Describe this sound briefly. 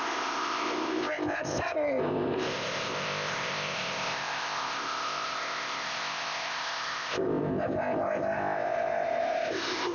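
Drag-racing cars, a 1963 Chevy II and a 1972 Dodge Challenger, running down the strip at full throttle. The engine note climbs and jumps in pitch several times through the run.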